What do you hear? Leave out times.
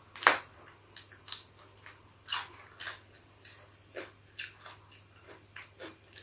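Close mouth sounds of someone chewing raw green vegetables and sticky rice.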